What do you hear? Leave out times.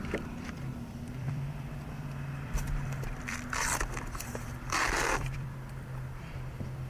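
Handling noise: scattered clicks and rustling.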